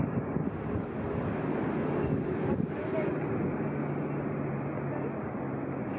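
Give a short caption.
Busy city intersection traffic: a steady mix of bus and car engines and tyre noise.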